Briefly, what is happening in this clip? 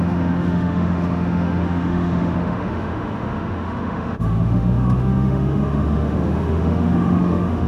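Engine and road noise heard from inside a moving car: a steady low hum.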